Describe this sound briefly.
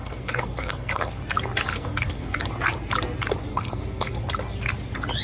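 A puppy eating from a stainless steel bowl.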